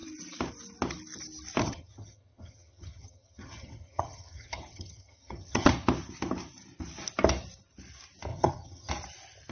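Wooden spoon knocking and scraping against an enamel pot as thick carrot fufu dough is turned and pressed, in irregular strokes with a few louder knocks toward the end.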